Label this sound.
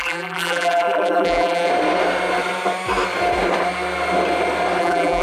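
blender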